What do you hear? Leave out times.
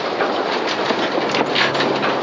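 Steady rush of water along a moving sailboat's hull, with wind on the microphone and small splashes.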